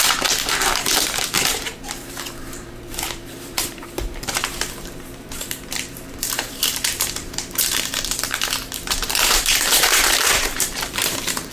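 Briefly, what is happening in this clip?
Plastic wrappers of trading card packs and boxes being torn open and crinkled, in irregular bursts of crackling with short lulls between, over a faint steady hum.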